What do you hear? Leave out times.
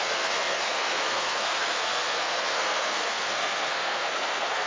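River rapids.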